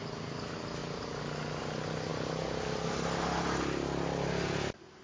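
A motor vehicle's engine running and growing steadily louder as it draws near, then cutting off suddenly about four and a half seconds in.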